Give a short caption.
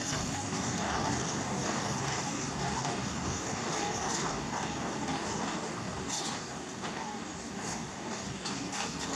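Kobelco SK200 hydraulic excavator's diesel engine running as it works in a river, over the rush of shallow fast water, with a few sharp clacks of stones knocked by the bucket.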